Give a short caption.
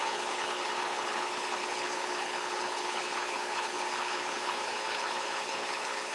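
Steady hum of saltwater aquarium equipment: a low drone of several steady tones over a faint hiss.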